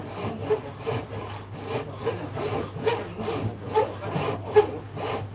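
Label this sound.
hand saw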